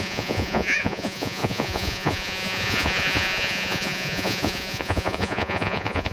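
Heavy rainstorm: a steady rush of rain and wind, with wind buffeting the microphone. A brief high squeak about a second in, and a spell of rapid crackling ticks over the last two seconds.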